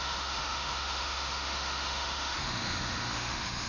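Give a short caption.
Milwaukee M18 Fuel cordless rotary hammer hammer-drilling through a concrete foundation.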